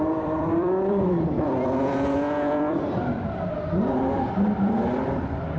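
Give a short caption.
Drift cars' engines revving hard as they slide sideways, the revs climbing and dropping off again several times, with tyres skidding and squealing.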